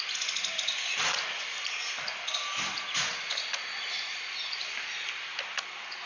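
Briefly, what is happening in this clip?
Black-rumped flameback woodpeckers pecking with their beaks at a cement ledge: irregular sharp taps.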